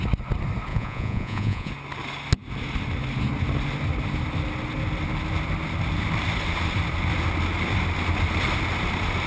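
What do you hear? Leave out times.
Wind buffeting a camera mounted low on the side of a moving vehicle, with tyre and road noise beneath.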